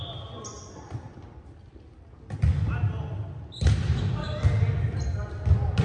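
Indoor volleyball play echoing in a gymnasium: thuds and knocks of the ball and of players moving on the hardwood floor, with short squeaks of sneakers and players' voices. There is a lull about halfway through, then the action picks up again.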